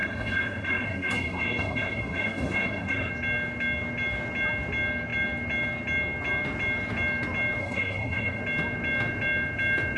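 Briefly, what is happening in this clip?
Freight train of autorack cars rolling slowly past, its wheels rumbling and clacking steadily.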